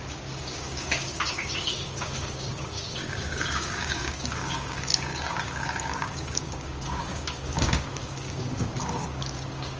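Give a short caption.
Thin stream of water trickling from a kitchen tap into a stainless-steel sink, with irregular drips and small splashes as a cat paws at the flow.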